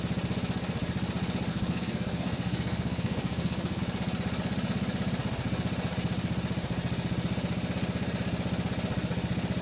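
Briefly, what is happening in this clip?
1985 Honda ATC200S three-wheeler's single-cylinder four-stroke engine idling steadily, shortly after a cold start on choke. It holds its idle now that the carburetor has been cleaned, where before it would stall.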